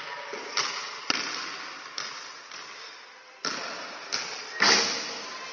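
A basketball striking a hard sports-hall floor about seven times at uneven intervals, the loudest thud near the end, each impact ringing on in the hall's long echo.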